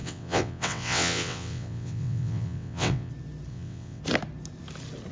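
Thick, porous slime squeezed and kneaded by hand, giving scattered sharp pops and clicks (about five) and a short crackling rush about half a second in.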